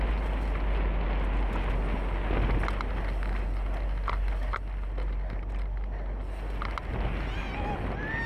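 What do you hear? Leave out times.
Wind rushing over the microphone as a mountain bike rides a dirt singletrack, with tyre noise and scattered clicks and rattles from the bike over bumps.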